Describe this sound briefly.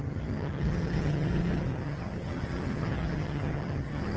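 Onboard sound of a high-power rocket flight on a CTI J285 motor.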